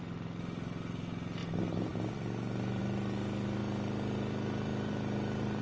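MAXPEEDINGRODS MXR5500 inverter generator engine running steadily. About two seconds in it speeds up and runs louder as a 1500-watt electrical load comes on, then holds at the higher speed.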